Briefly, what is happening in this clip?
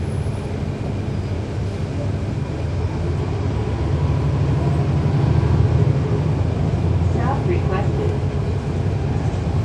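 Cummins ISL9 diesel engine of a 2012 NABI 40-SFW transit bus running while under way, its sound swelling and easing several times as the bus pulls and coasts. The ZF Ecolife six-speed automatic transmission is almost inaudible.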